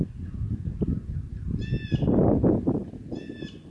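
A bird calling twice in short, harsh calls, about a second and a half apart, the second near the end. Between them comes a louder, brief rush of low noise.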